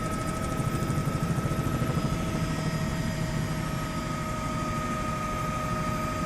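Helicopter in flight heard from inside the cabin: steady engine and rotor noise with a fast low beat from the rotor, under a constant high whine.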